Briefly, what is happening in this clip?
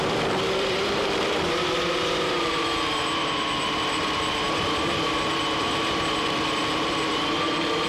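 Electric motors and propellers of an eight-rotor multicopter whining in flight, several tones wavering up and down together as the motor speeds shift.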